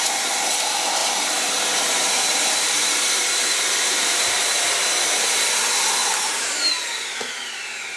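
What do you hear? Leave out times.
Vacuum cleaner running steadily, its hose nozzle sucking soot out of the smokebox and tubes of a coal-fired model steam locomotive.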